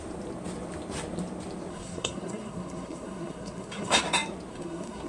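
Thick tomato and ground-beef sauce simmering in a large pan, with scattered soft pops and a brief clinking cluster about three and a half seconds in.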